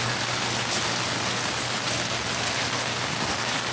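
Steady rain falling: an even hiss with no breaks.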